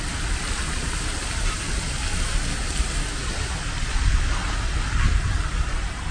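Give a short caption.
Pond fountain jet splashing back into the water, a steady hiss of falling water, over a low rumble.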